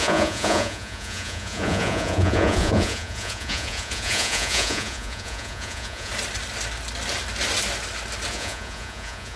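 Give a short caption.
Kitchen handling noises: a few knocks and clatters as items are moved and set down.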